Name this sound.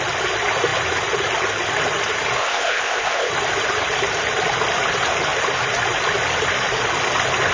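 stream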